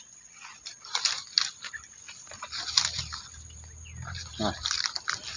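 Footsteps crunching and rustling through dry plant litter and undergrowth, with scattered small snaps, over a steady high insect hum.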